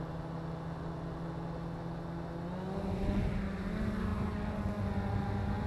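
Cheerson CX-20 quadcopter's motors and propellers running with a steady hum at low spin. A little over two and a half seconds in they rise in pitch and get louder as the drone throttles up and lifts off.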